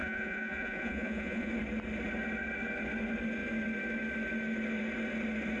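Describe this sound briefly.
Zero DSR electric motorcycle under way on a gravel road: a steady electric-drive whine in several pitches that dip slightly and rise again with speed, over the rumble of the tyres on gravel.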